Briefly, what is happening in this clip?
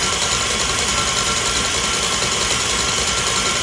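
Electric mixer running steadily at high speed (setting 7), its whisk beating Swiss meringue toward stiff peaks: a steady motor whine.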